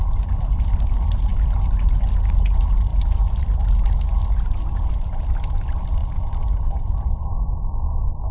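Loud, muffled rushing of flowing water, heaviest in the low end. A fine crackle runs over it and stops about seven seconds in.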